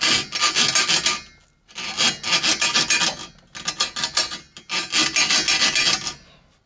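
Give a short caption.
Electric power drain auger running, its spinning steel cable rasping rapidly against the cleanout port and pipe as it is fed into a clogged drain line.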